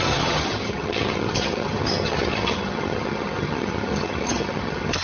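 Angle grinder's cut-off disc cutting steel at the start, fading out within the first second, then light metal clinks as a new steel bracket piece is clamped in place. About five seconds in, a short, very loud crackle of a tack weld.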